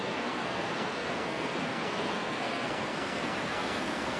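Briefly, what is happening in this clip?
Fast river rapids, white water rushing steadily.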